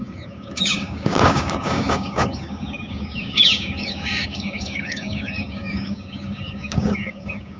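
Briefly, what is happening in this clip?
Birds chirping and trilling, many short calls overlapping, over a faint steady low hum. A few sharp knocks stand out above them.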